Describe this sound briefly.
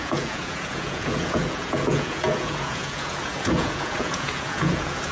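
Vegetables sizzling in oil in a nonstick wok while a wooden spatula stirs them, with irregular knocks and scrapes of the spatula against the pan.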